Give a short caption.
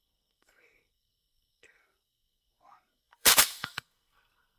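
Five rifle shots fired at wild boars.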